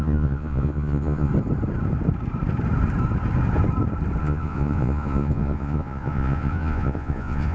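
RepRap 3DR delta 3D printer running, a steady mechanical whir of its motors with a faint thin tone held through it.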